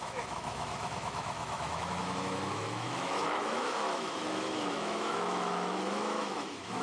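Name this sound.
buggy engine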